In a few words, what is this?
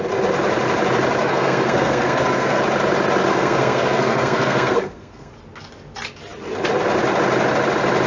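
serger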